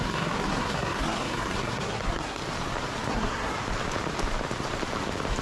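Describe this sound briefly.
Heavy rain falling steadily, a dense patter of raindrops on surfaces.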